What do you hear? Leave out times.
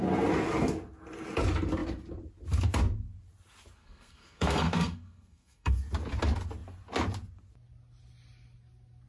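A short scrape.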